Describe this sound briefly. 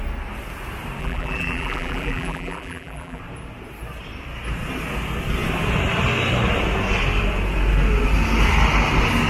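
Road traffic on wet tarmac.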